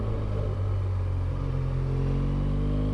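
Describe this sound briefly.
BMW R1200GS LC's liquid-cooled boxer twin engine running under way. Its pitch rises and falls several times as the rider accelerates and eases off.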